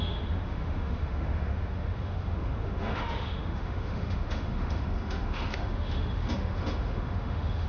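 Steady low rumble of busy street traffic, with scattered short clicks throughout.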